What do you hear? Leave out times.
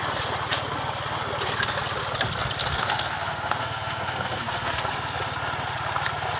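Water splashing and trickling as a wire-mesh grading basket full of tilapia fingerlings is swirled in a tank.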